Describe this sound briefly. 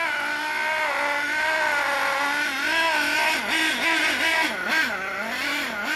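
Nitro engine of a Hot Bodies Lightning GT RC car running at a steady, high pitch with brief wobbles.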